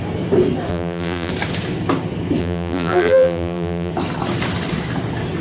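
Vinegar pouring from a plastic gallon jug into a plastic bottle: liquid trickling and gurgling into the bottle, with a louder short sound about halfway through.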